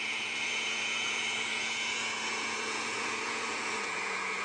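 Oster 14-speed countertop blender running steadily, its motor whirring as it blends a fruit smoothie. The motor's pitch drops slightly near the end.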